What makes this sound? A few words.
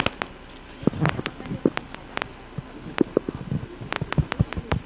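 knocks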